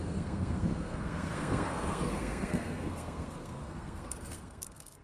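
Stadler Citylink tram-train moving away along the street, its low rumble fading over several seconds with road traffic. A few sharp clicks come near the end, then the sound drops off suddenly.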